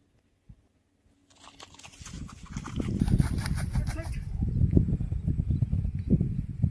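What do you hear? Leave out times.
Low rumbling wind and handling noise on a hand-held microphone.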